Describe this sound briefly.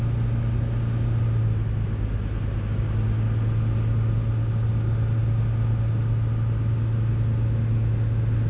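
Tecnam light aircraft's piston engine and propeller droning steadily, heard from inside the cockpit.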